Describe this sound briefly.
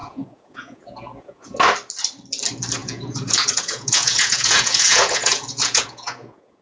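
Fleer Ultra hockey card box and its wrapped packs being torn open and handled: repeated bursts of crinkling and tearing wrapper.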